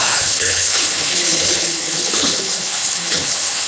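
Chopped onion and tomato sizzling in hot oil in a steel kadai on a gas burner, a steady hiss, with a few sharp clicks of a utensil against the pan during stirring.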